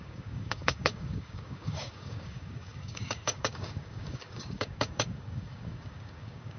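Wooden mallet tapping a chisel, cutting a shallow recess into the edge of a painted panel: sharp taps in quick runs of three or four, a couple of seconds apart, over a low steady rumble.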